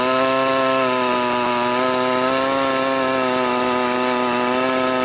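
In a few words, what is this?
chainsaw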